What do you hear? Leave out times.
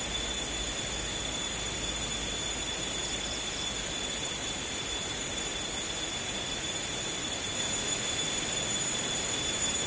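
Insects calling in one unbroken, high-pitched drone over the steady rush of a flowing stream.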